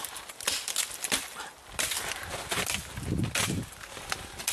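Dry dead branches snapping off a dead conifer trunk, about seven sharp cracks spaced irregularly over a few seconds.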